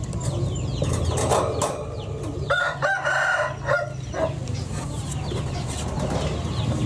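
Chickens clucking, with a rooster crowing about two and a half seconds in. A few high, quick chirps from small birds, over a steady low hum.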